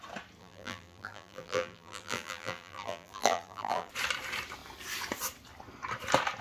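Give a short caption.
Chocolate Labrador retriever eating dry kibble from a plastic slow-feeder bowl: irregular crunching and clicking of kibble as the dog noses and bites between the bowl's ridges.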